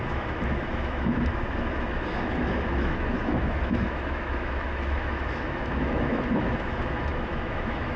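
Steady low rumble of a moving passenger train heard from inside the carriage, with a few brief knocks from the running gear.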